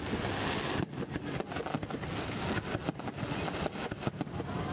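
Aerial firework shells bursting in quick succession: a dense run of sharp bangs and crackles over a steady low rumble.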